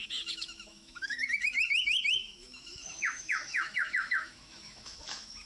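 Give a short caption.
Chestnut-capped babbler singing.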